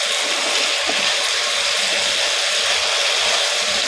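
Honey sauce sizzling steadily in a nonstick frying pan around chicken wings as it reduces and is absorbed into the pieces, coating them in a glaze.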